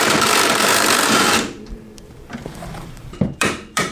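Impact wrench running once for about a second and a half, zipping a bolt off, followed by a few sharp metallic clinks.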